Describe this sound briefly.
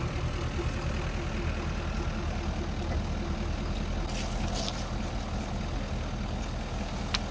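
Ford F-350 pickup's engine running low and steady as the truck creeps slowly, a front wheel rolling over a shallow-buried pipe. A couple of faint ticks can be heard over it.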